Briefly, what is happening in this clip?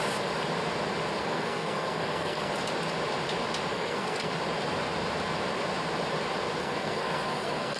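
Steady rushing noise of a fan or air-conditioning unit running.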